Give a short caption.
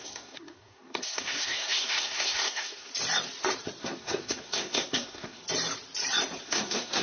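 Beaten eggs frying in hot oil in a kadai, sizzling, while a spatula stirs and scrapes them into scrambled egg against the pan.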